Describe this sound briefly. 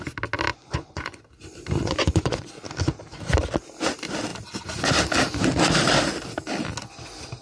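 Cardboard model box and its clear plastic packaging being handled and opened: irregular rustling, scraping and light knocks.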